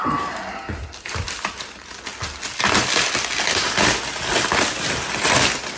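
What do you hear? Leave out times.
Clear plastic wrapping being pulled and crumpled off a box by hand, crinkling and crackling in irregular bursts.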